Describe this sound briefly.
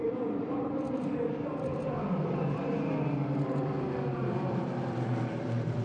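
Piston engines and propellers of a three-plane aerobatic formation, a steady drone whose pitch drifts slowly as the planes fly overhead.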